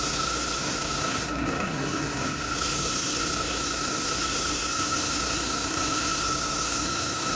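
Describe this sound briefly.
Airbrush spraying high-gloss clear coat onto a diecast car body.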